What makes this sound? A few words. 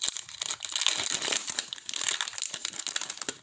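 booster pack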